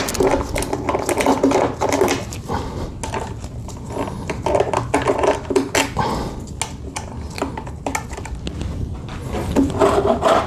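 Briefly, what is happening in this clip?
Clicks, knocks and clatter of hand tools working the head bolts out of a Bosch Brute electric jackhammer and lifting off its plastic top cover.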